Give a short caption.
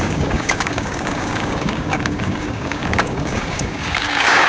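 Mountain bike rolling over a rough dirt and rock trail, a steady rattle and crunch with many small clicks and knocks.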